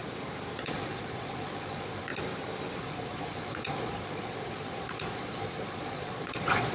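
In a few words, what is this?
computer mouse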